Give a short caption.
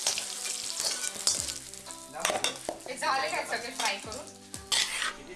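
Paneer cubes sizzling as they fry in hot oil in an iron kadhai, stirred and lifted with a slotted metal spoon.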